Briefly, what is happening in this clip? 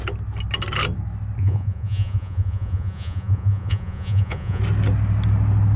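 Pipe wrench clinking and knocking against the steel parts of a hydraulic cylinder rod as it is set and turned, in short separate strikes.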